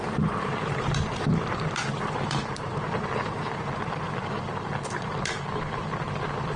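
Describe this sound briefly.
Stir-fried spaghetti sizzling steadily in a hot pan, with scattered sharp clicks of a utensil against the pan.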